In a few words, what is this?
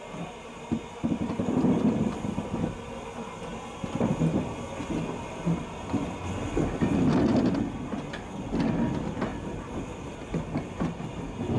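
steam locomotive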